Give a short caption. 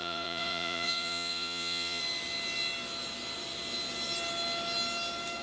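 Table saw running with a steady whine while crosscutting pine door rails to length.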